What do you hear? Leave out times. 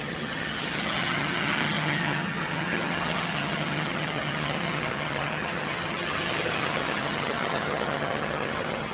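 Jet engines of a Boeing 777-300ER, GE90 turbofans, as the airliner rolls down the runway after landing.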